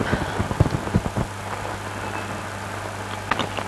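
Someone biting into and chewing a steamed chicken momo: a run of soft, wet clicks and smacks in the first second and a half, a few more near the end, over a steady low electrical hum.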